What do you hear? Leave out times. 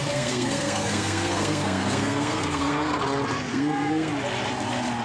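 Several stock car engines of the over-1800 cc class racing on a dirt track, revving hard with pitches that keep rising and falling as the cars accelerate and lift off for the turns.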